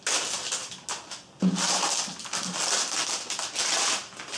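Crinkling and rustling of a thin plastic bag as a modem router is pulled out of it, with one sharp knock about one and a half seconds in.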